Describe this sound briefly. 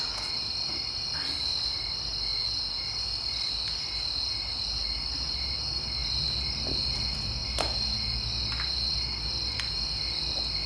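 Insects chirping in a steady high trill.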